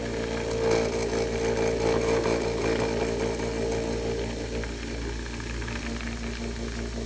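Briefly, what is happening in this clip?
Lyman Turbo vibratory case tumbler running, a steady hum from its motor shaking a bowl of walnut-shell media.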